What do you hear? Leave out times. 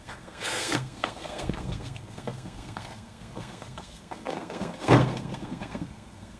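Cardboard shipping case being opened and sealed card boxes being handled out of it.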